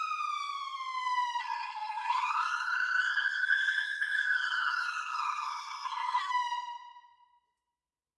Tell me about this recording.
Another siren signal from a second fire engine. Hosingen, Einsatzzentrum, Sirene, Ein anderes Sirenensignal von einem zweiten Einsatzfahrzeug. Hosingen, centre d'intervention, sirène, Une autre sirène provenant d’un deuxième camion de pompiers.